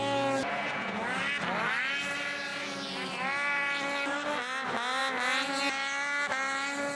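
Snowmobile engine revving hard under full throttle on a hill-drag run. Its pitch climbs steeply several times and then holds high.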